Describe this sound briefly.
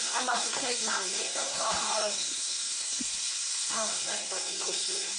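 Indistinct, fairly quiet talking in short phrases over a steady hiss.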